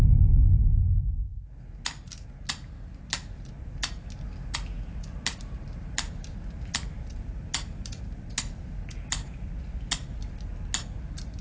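A low rumble dies away in the first second and a half. Then come sharp, regular ticks, about three every two seconds, over a faint low hum.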